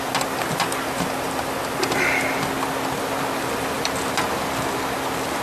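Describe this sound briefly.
A hand screwdriver turning screws into a steel plate fixed to a fabric wall: a few scattered sharp clicks and scrapes, over a steady low hum.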